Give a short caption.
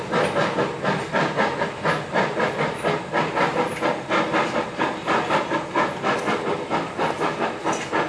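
Steam exhaust of an 0-4-0T tank locomotive chuffing in quick, even beats as it pulls a train away. It fades steadily as the train moves off.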